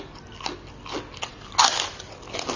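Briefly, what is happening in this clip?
Close-miked eating.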